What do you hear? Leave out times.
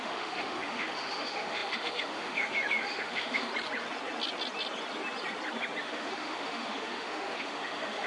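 Steady rush of running water from a rain-swollen stream.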